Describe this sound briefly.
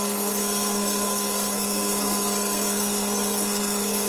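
Hot-air popcorn popper's blower fan running steadily: a constant hum with a rush of air. The kernels are still heating and have not yet begun to pop.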